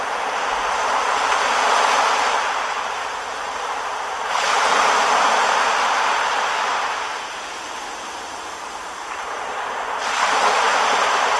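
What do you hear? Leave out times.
Sea surf breaking and washing up a sandy beach.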